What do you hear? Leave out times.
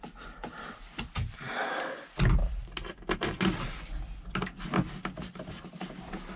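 Hand-tool work on a tractor's air-conditioning evaporator housing: scattered clicks and knocks of a screwdriver against the plastic housing and its parts.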